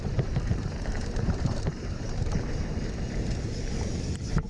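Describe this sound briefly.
Mountain bike ridden over a hard-packed track of volcanic sand and stones.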